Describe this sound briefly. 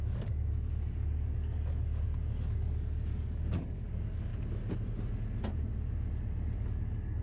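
Tow truck engine running steadily, with scattered metal clinks and rattles of chains being handled.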